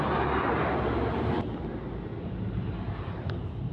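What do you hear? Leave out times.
Heavy diesel dump trucks passing on a road, Mitsubishi Fuso and Hino among them, with a steady low engine drone and tyre noise.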